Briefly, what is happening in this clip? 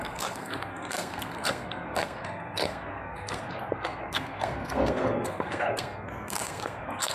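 Close-miked chewing of a mouthful of tam sua, Thai spicy salad with rice noodles and raw vegetables.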